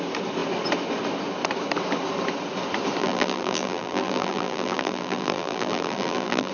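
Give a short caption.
A vehicle's tyres rolling across a timber plank bridge deck: a steady rumble with irregular clacks and knocks as the wheels run over the boards.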